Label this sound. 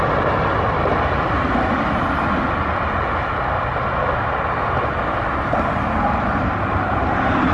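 road traffic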